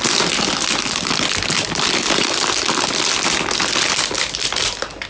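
Irregular crinkling and rustling of clear plastic parts bags, with small clicks, as Playmobil pieces are unpacked and handled; it dies down near the end.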